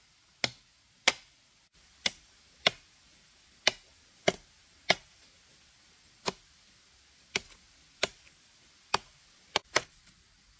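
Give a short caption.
A machete chopping into the base of a small tree trunk.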